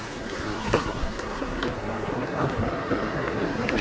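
Steady rush of moving water with wind noise on the microphone.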